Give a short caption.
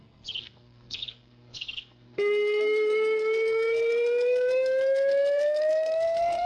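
A steady siren tone cuts off suddenly, and four short high chirps follow in the quiet.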